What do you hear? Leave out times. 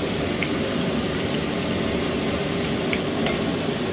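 Sweet potato wedges frying in hot oil in a nonstick pan: a steady sizzle with scattered small pops and crackles.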